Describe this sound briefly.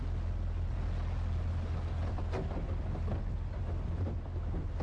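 Tour boat's engine running steadily underway, a constant low drone, with wind noise on the microphone.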